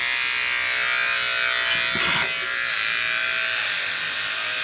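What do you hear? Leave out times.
Corded electric hair clipper buzzing steadily while cutting through long hair.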